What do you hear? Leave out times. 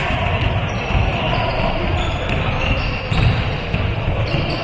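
A basketball dribbled on a hardwood gym floor.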